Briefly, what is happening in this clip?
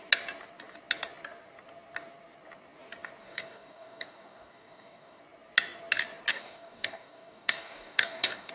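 Irregular small metallic clicks and clacks in scattered clusters as an air stapler's body and nose are handled and turned over, with a faint steady hum underneath.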